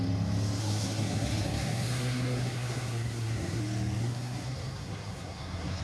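Turbocharged Ford Fairmont wagon launching off a drag-strip start line and accelerating hard down the track, its engine pitch climbing, with a second vehicle launching in the other lane.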